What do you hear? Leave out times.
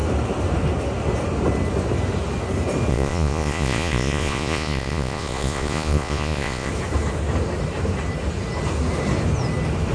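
Narrow-gauge Welsh Highland Railway train running along the track.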